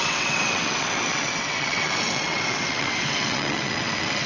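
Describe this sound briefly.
Fighter jet engines.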